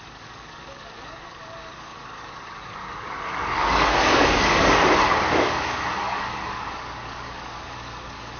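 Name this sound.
train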